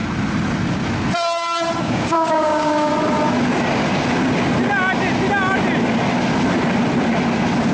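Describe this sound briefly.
Passenger train's diesel locomotive sounding its horn as it approaches.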